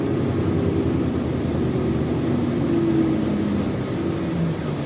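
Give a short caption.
Isuzu Erga city bus's V8 diesel engine heard from inside the cabin, pulling along with its note rising and falling.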